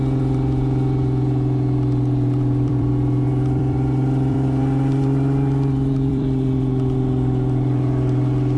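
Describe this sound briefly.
The 1995 Toyota Soarer's single-turbo 2JZ straight-six is pulling the car at a steady cruise, its note holding nearly level.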